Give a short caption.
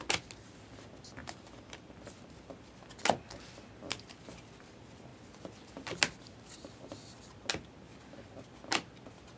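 Glossy Panini Prizm and Mosaic basketball cards being flipped through one at a time by hand.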